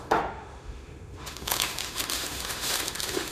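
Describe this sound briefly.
Bubble wrap and plastic packaging crinkling and rustling as it is handled and unwrapped by hand.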